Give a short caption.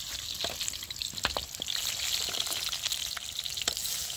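Food frying in a pan: a steady sizzling hiss, with frequent small scrapes and clicks of stirring.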